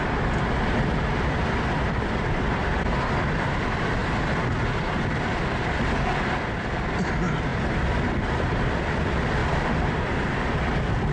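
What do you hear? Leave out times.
Engine and road noise inside a moving car, steady throughout.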